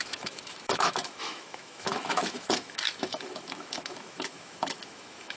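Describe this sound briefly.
Small plastic toy parts clicking and rattling as they are handled and pegged into the sides of a Transformers Generations Scoop figure in vehicle mode. The clicks are irregular.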